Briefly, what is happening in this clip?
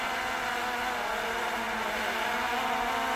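Whine of the X35 GPS quadcopter's brushless motors and propellers as it flies close overhead, steady and many-toned.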